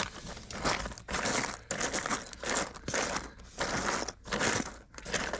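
A hand rummaging through a cardboard box full of plastic trim clips, the clips clattering and scraping in irregular bursts.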